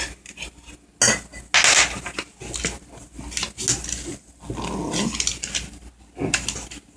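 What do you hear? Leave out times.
X-Acto knife cutting and scraping at a speaker's cone and spider, with irregular clicks and scratches.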